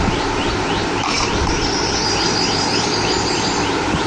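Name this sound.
bird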